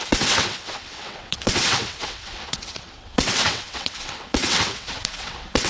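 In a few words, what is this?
firework cake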